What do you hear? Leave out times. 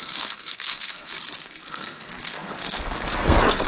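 Footsteps crunching and crackling through dry grass and gravel.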